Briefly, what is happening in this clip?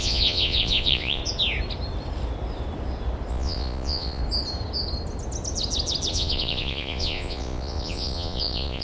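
Forest songbirds singing.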